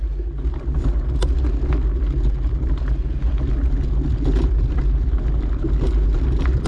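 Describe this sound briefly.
Mountain bike ridden along a dirt trail: wind buffeting the microphone and a steady tyre rumble, with frequent sharp clicks and rattles from the bike over the ground.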